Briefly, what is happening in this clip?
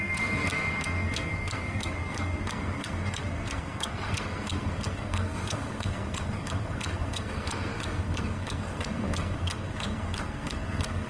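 Warmink 8-day bracket clock movement ticking steadily and faintly.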